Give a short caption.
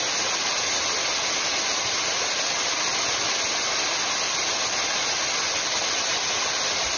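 Waterfall rushing steadily: an even, unbroken hiss of falling and splashing water.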